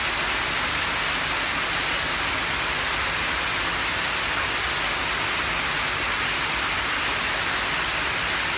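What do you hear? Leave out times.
Steady rushing of moving water in a koi pond, from the pond's filter and water circulation, with no change throughout.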